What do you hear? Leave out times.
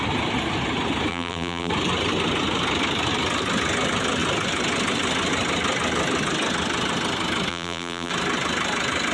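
Sonalika DI 60 tractor's diesel engine running steadily under load, driving a tractor-mounted Vikas mini combine harvester's belts, pulleys and threshing machinery as it harvests.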